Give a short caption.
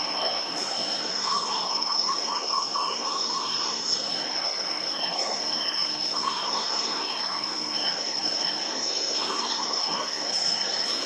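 Forest insects: a steady high-pitched drone.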